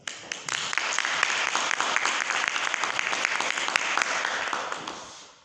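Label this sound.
audience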